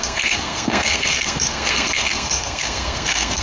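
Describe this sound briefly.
Light metallic clicks and clinks, irregular and in short runs, from the clutch hub, plates and washers of a 1993 Honda CR125 two-stroke engine as the clutch centre nut is spun on by hand over the lock washer.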